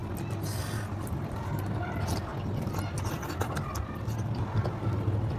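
Wet eating sounds: fingers squishing and mixing oily mutton fat curry with rice on a steel plate, and chewing with many short mouth clicks and smacks, over a steady low hum.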